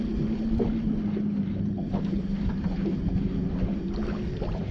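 Steady hum of a bass boat's electric trolling motor, with wind on the microphone.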